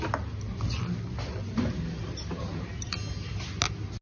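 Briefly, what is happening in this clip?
Steel chopsticks clinking against a stainless-steel bowl as they lift and turn buckwheat noodles, a handful of short scattered clinks over a steady low hum.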